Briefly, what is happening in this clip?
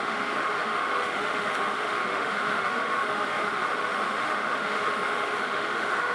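Metal lathe running steadily while turning a metal disk, with a steady whine over the machine noise.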